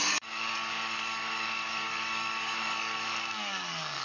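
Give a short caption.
Small electric blender grinding Oreo cookies into crumbs. A loud, rough grinding cuts off abruptly.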